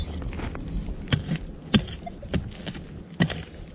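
Hand pick (talacha) striking hard, stony dirt: five sharp blows from a little past a second in, about every half second to second, digging out a metal detector target.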